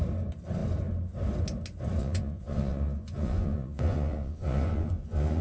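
Clay furnace roaring under forced air from hand-worked pot bellows, the rush of air and fire swelling and dipping with each bellows stroke, about one and a half times a second. A few sharp crackles from the burning fuel about one and a half seconds in.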